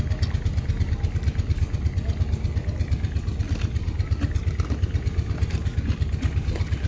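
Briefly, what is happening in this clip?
An engine running steadily in the background, a low, even throb that does not change, with a few faint clicks over it.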